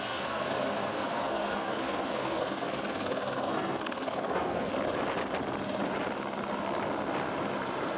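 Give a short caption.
Eurocopter AS350 Squirrel helicopter running at flight speed on the pad: a steady turbine whine over dense rotor and engine noise.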